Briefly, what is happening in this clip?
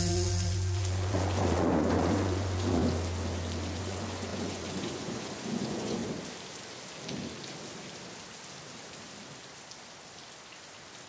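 Thunder and rain sound at the close of the soundtrack.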